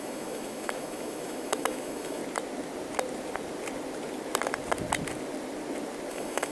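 About a dozen sharp, irregular clicks, several coming in quick pairs or small clusters, over a faint steady room hum.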